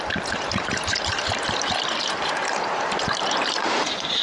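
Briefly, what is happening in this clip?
Water poured from a bottle into a small metal pot, trickling and splashing with many small irregular splashes.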